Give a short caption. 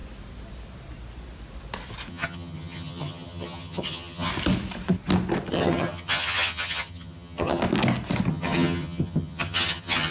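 Hands packing photocards: plastic cases and sleeves tapping and clicking as they are handled and set down, with plastic and paper crinkling as the packet is wrapped.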